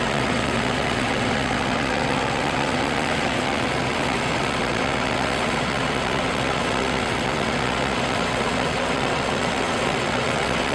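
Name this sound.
backhoe engine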